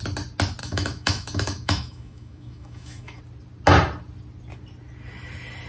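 Tarot cards handled on a tabletop: light clicks and taps, several a second, for about two seconds. About four seconds in comes one loud knock on the table, then a soft rustle of the deck being shuffled in the hands.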